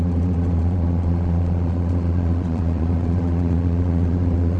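Motorhome's engine and tyre noise heard from inside the cab while driving on a paved road: a steady low drone with no change in pitch.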